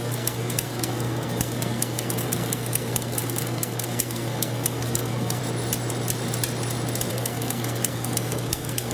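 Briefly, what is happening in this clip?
Steady hum of the sorting machine's vibratory feeder, with a rapid, irregular patter of white wheat kernels ticking as they are fed down through the chute.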